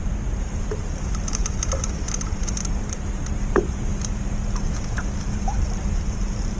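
Small waves lapping and pattering against a small fishing boat's hull, over a steady low wind rumble and hum, with scattered faint high ticks and clicks.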